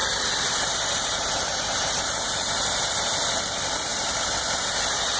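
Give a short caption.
1955 Ford Thunderbird's V8 engine idling steadily.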